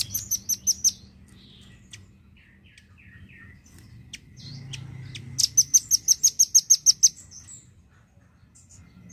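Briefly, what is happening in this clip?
A caged rambatan paruh merah (red-billed rambatan) calling.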